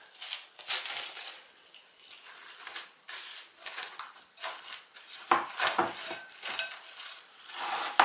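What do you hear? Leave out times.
Plastic cling wrap being pulled and stretched over a ceramic mixing bowl: a run of irregular crinkling rustles.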